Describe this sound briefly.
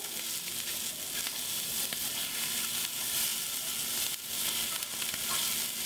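Seafood frying on a hot stainless-steel flat-top griddle: a steady sizzle, with a few light taps and scrapes of a metal spoon on the griddle. A faint steady hum lies underneath.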